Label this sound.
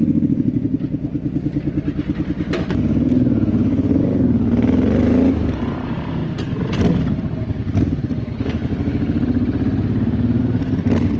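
motorcycle engine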